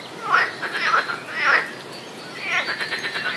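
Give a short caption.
A chorus of many short chirps and calls from several wetland animals, one after another.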